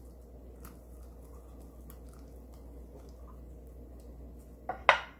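Soft, faint squishing and rustling of doenjang and cooked radish greens pressed and moved about by a gloved hand in a bowl, with a sharp clack about five seconds in.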